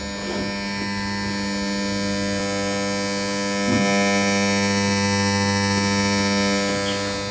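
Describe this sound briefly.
A steady buzzing hum with many overtones that swells and eases in loudness.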